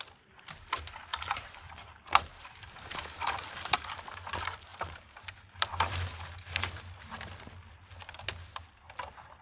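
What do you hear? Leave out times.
Hand-sawing through thin wooden poles with a Silky saw.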